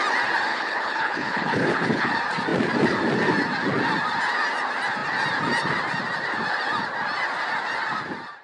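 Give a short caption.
A huge flock of snow geese in flight, a dense, continuous clamour of overlapping honking calls.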